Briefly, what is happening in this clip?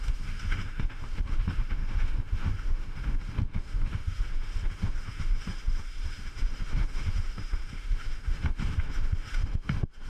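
Mountain bike riding fast down a leaf-covered dirt singletrack: a steady rumble of tyres and frame vibration, broken by frequent sharp knocks and rattles as the bike goes over the rough trail.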